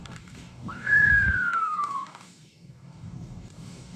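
A person whistles one long note about a second in: it rises quickly, then slides steadily down in pitch for about a second, an admiring whistle.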